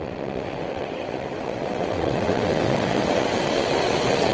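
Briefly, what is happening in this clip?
A car accelerating away from a standing start and driving a cone course.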